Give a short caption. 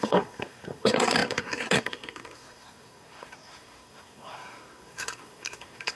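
Metal seat box legs with ball-socket feet clinking and clattering as they are handled and set down on a table.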